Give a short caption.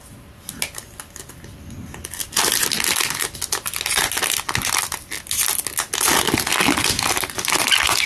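Foil wrapper of a Yu-Gi-Oh! booster pack crinkling and tearing open.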